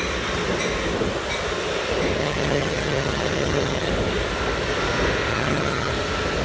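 Amtrak Pacific Surfliner bilevel passenger train passing close by, cab car leading. The steady rumble of steel wheels on rail grows louder, and faint wheel squeal comes in during the second half.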